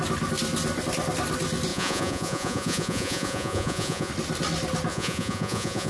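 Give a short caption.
Motorized sugarcane mill running with a steady mechanical hum, with irregular cracks and snaps as whole cane stalks are fed through its rollers to press out the juice.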